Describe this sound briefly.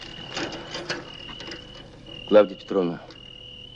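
Crickets chirping in a steady, slightly pulsing high trill.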